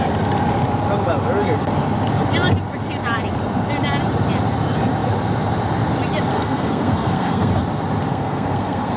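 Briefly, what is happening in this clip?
Steady road and engine noise heard from inside a moving car, with faint voices now and then.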